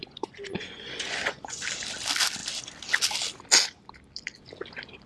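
Close-up eating sounds of chicken wings being pulled off the bone by mouth alone: biting, crunching and wet smacking with many small clicks. The loudest burst comes about three and a half seconds in.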